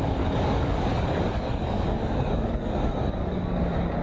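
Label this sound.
race car engine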